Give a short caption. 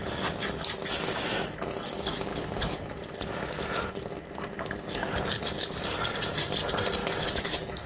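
Tap water running and splashing into a stainless steel sink as a motorcycle rear brake caliper is turned and washed under it by hand, with many small clicks and knocks of the caliper against hands and sink.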